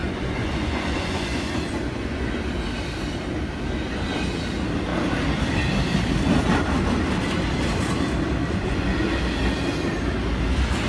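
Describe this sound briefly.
Double-stack intermodal freight train's container well cars rolling past at close range: a steady, loud rumble and clatter of steel wheels on the rails.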